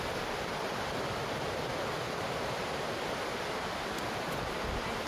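Steady rush of fast-flowing water, an even hiss with no rhythm.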